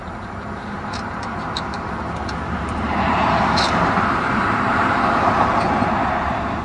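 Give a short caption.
A vehicle passing on the nearby road.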